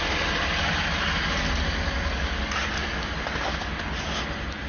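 Ford Super Duty pickup's engine idling steadily, a low rumble. A single sharp thump near the end.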